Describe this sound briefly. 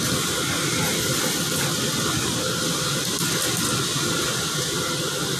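Pot of seafood boil butter sauce simmering on the stove: a faint steady hiss.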